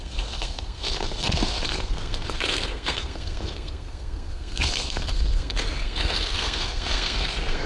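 Leaves and shoots of a young fruit tree rustling as they are handled during pruning, with two sharp clicks about one and four and a half seconds in from hand pruning shears cutting through shoots.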